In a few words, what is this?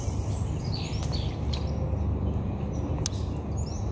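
bird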